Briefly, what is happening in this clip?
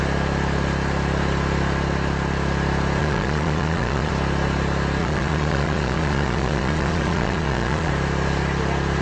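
Large circular saw bench running steadily while ripping a santol-wood plank into boards: a constant machine hum under the blade's cutting noise.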